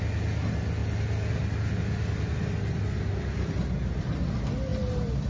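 Diesel engine of a heavily loaded Mitsubishi light dump truck, running in a steady low rumble. The truck is so overloaded that its front wheels are lifted off the road.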